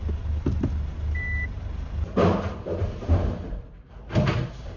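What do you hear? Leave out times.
Low steady rumble of a moving car heard inside its cabin.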